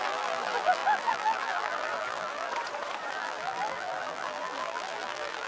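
Studio audience applauding and laughing after a stand-up punchline, with a few sharp bursts of laughter about half a second in.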